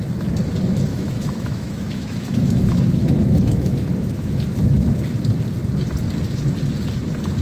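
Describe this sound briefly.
Thunder with steady rain.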